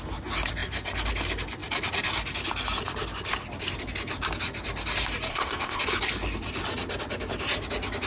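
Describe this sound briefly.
Steel blade of a small flat-head watchmaker's screwdriver, held in a sharpening jig, rubbed back and forth on an 800-grit diamond sharpening stone. The result is a faint, steady scraping.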